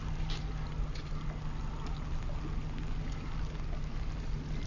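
Water splashing and trickling against a boat, over the steady low hum of the boat's motor.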